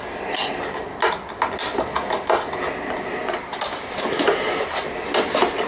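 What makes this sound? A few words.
screwdriver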